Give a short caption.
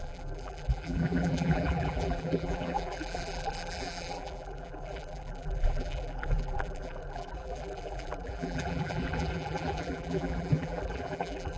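Scuba diver breathing through a regulator, recorded underwater: about four slow breaths, each a hissing inhale through the regulator and a low burble of exhaled bubbles.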